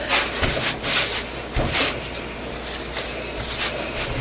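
Hands kneading a soft flour-and-water dough in a bowl: faint, irregular squishing and patting, with two soft low thumps in the first two seconds as the dough is pressed into the bowl.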